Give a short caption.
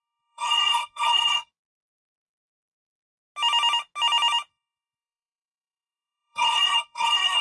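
Phone ringing in a classic double-ring pattern.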